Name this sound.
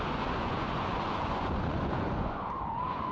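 wind noise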